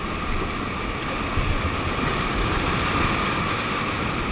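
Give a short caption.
Steady rush of flowing river water.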